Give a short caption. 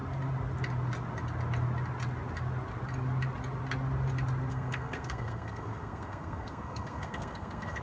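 Wet snow falling.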